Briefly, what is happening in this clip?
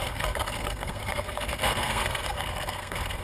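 BMW R1200GS flat-twin engine running steadily under way, mixed with rushing wind that crackles and buffets on the camera microphone.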